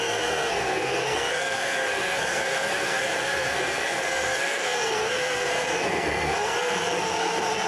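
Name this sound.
chainsaw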